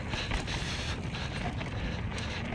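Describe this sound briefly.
Mountain bike descending a dirt trail at speed: knobby tyres rolling over packed earth, wind buffeting the action camera's microphone, and frequent short rattles and knocks from the bike over bumps.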